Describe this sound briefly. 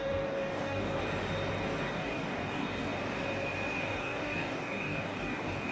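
Steady roar of boiler-room machinery, with a constant low hum and two steady whining tones over it.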